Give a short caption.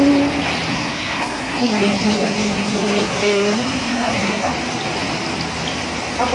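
Indistinct voices talking, with no clear words, over a steady background hiss.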